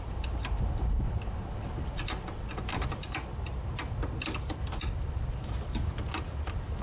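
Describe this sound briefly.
Wrench and nuts on a brake master cylinder making scattered sharp metal clicks and clinks.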